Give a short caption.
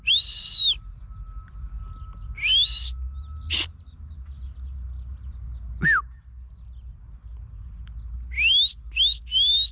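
A person whistling to call a dog: a series of short whistles, some falling and some rising in pitch, ending with three quick rising whistles.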